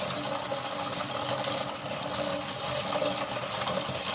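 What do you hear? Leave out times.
Cooled beer wort running from a plastic drain hose into a stainless steel fermenter: a steady trickle of liquid filling the vessel, with a few small clicks.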